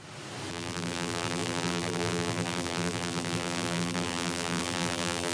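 Busy street traffic noise, a steady rush of passing vehicles that fades in over the first second and swells slightly near the end as a car passes close by.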